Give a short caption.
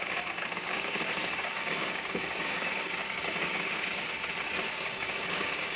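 E6010 stick-welding arc (3/32-inch rod at 80 A DCEP) burning on mild steel plate.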